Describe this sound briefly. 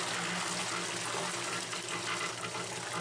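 Small cement mixer running with its drum tipped down, a steady motor and drum hum while a watery slurry of mill tailings pours out into a wheelbarrow.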